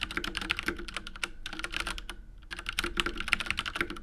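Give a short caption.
Fast typing on a Rosewill RK-9000 V2 mechanical keyboard with Cherry MX Red switches, keycaps bottoming out in a dense run of sharp plastic clicks.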